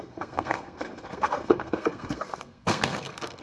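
Sealed plastic bags of LEGO pieces being handled: irregular crinkles and small clicks, with a louder burst of crinkling about two and a half seconds in.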